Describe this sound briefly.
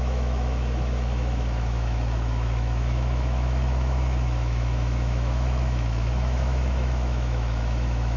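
Diesel engine of a small excavator running steadily at idle, with water rushing along a freshly dug drainage ditch.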